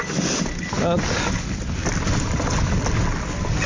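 Wind rushing over the microphone and the tyres of an electric mountain bike rolling over a leaf-covered dirt trail, a steady rushing rumble.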